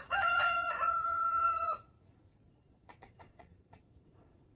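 Rooster crowing once: a short opening note, then one long held note of about a second and a half that cuts off sharply. A few faint ticks follow.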